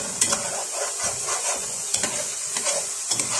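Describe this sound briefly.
Cooked glutinous rice being stirred with a wooden spoon in a pot of hot, bubbling melted-sugar syrup: a steady sizzling hiss with irregular knocks and scrapes of the spoon against the pot.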